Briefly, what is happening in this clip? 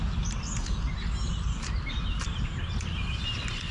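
Small birds chirping on and off over a low steady rumble.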